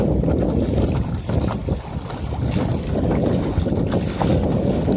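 Wind buffeting the microphone in a steady low rumble, with small splashes as choppy water slaps against the kayak's hull.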